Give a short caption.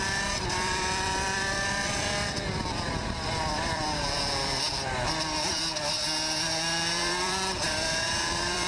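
Two-stroke racing kart engine at full throttle, its pitch rising steadily as the kart accelerates and dropping sharply each time the driver lifts off for a corner, several times over.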